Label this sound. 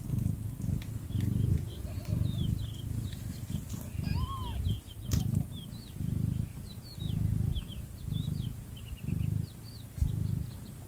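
cat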